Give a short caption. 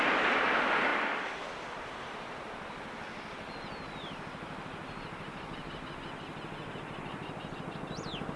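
Jet airliner engines running loud and steady.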